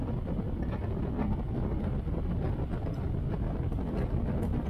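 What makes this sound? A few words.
motorcycle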